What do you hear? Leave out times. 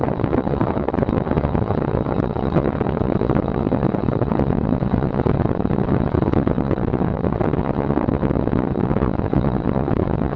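Maule M7-260 amphibian's engine and propeller running steadily as the floatplane taxis on the water, mixed with the rush of water and spray along the float.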